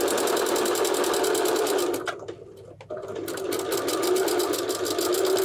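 Electric domestic sewing machine stitching a seam through pillow-cover fabric, a rapid, even run of needle strokes. It stops for about a second partway through, then starts stitching again.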